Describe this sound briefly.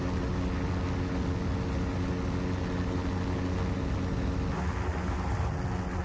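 Ultralight aircraft's propeller engine running at a steady speed, a loud even drone that holds its pitch throughout.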